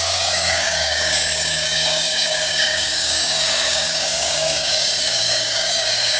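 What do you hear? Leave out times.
An aerosol can of CRC brake parts cleaner sprays in long hissing blasts through its straw, flushing algae and sediment out of a diesel fuel filter bowl into a drain pan.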